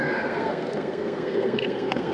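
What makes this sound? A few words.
stream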